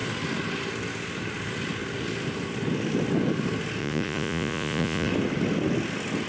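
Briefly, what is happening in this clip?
Engines of vintage farm tractors running steadily as the tractors pull ploughs through a field.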